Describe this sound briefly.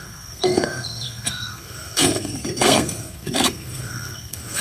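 Birds calling outdoors: repeated short calls and high descending chirps, some crow-like.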